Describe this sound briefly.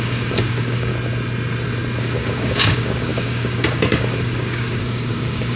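Water with two whole chickens coming to the boil in a pan for chicken baeksuk, under a steady low hum. There are a few sharp knocks.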